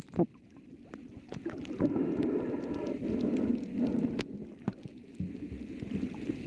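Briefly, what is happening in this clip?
Muffled underwater sound picked up by a submerged camera.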